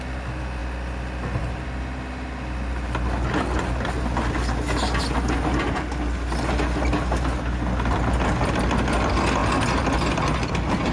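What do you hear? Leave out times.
Yanmar VIO80 midi excavator's diesel engine idling steadily, with a couple of sharp clicks.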